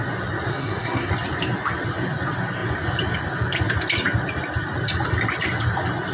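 Cooking oil pouring from a bottle into an empty frying pan, splashing against the pan's surface. The splashes are thickest in the second half.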